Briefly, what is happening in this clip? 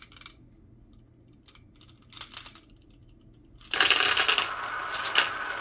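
Glass marbles clicking and rattling through a plastic marble run. A few scattered clicks come first.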